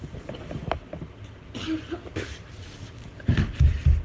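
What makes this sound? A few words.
handling noise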